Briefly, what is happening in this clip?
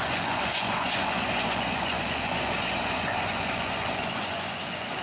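Engines of trucks and motorbikes climbing a steep wet dirt road.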